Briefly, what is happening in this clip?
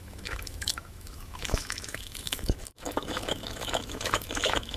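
Close-miked mukbang eating sounds: thick chili sauce squeezed from a pouch onto cold noodles, wet noodles mixed with chopsticks, and chewing.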